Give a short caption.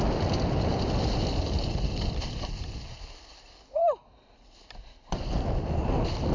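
Mountain bike (Mondraker Dune RR) ridden fast down a dirt trail: tyres rolling and rattling over the ground, with heavy wind rumble on the mounted action camera's microphone.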